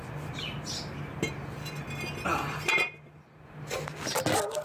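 Metal clinks and clanks as the removed brake rotor and loose bolts are handled and set down on concrete, the loudest a single ringing clank about three seconds in, with a couple more knocks near the end.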